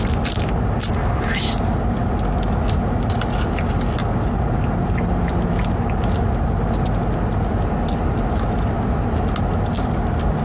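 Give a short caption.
Steady low rumble of a car's cabin.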